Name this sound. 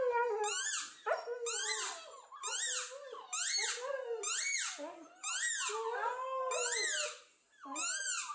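squeaky toy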